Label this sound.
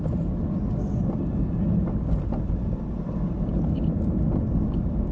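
road traffic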